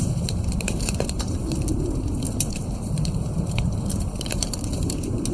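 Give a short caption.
Wood fire crackling, with frequent sharp pops and snaps, over a low steady rumble of wind that slowly swells and fades.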